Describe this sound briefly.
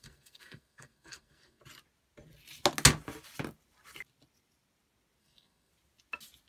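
Hand tools working on an old steel foot pump during disassembly: an adjustable wrench and a screwdriver clinking, scraping and knocking against the rusty metal parts in irregular bursts with short pauses between.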